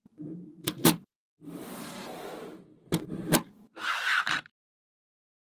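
Small magnetic balls snapping together with sharp clicks, twice just after half a second in and twice more a little past the middle, between stretches of sliding, rattling noise as they are pushed around. The sound cuts off suddenly near the end.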